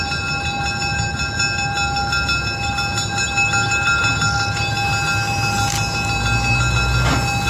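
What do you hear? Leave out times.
EMD SW9 switcher locomotive's V12 567 diesel engine running at low throttle as the locomotive and its coaches ease to a stop. A steady high-pitched whine rides over the engine.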